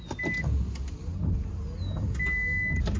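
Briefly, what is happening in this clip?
A Gen 2 Toyota Prius's warning chime beeping at one steady pitch as the car is powered on.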